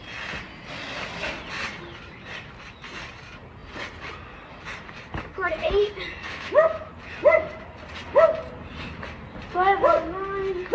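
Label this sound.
dog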